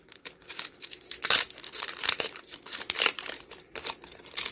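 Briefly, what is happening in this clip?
Crinkling and tearing of a Pokémon card booster pack's metallic plastic wrapper as it is handled and ripped open, an irregular run of scratchy rustles.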